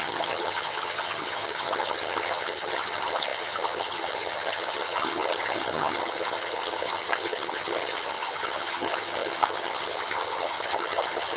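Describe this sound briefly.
Shallow creek water running and splashing over rocks in a small riffle: a steady rush with fine, constant splashing.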